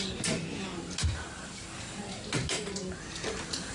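A few sharp clicks and knocks, the last two close together, over quiet room sound.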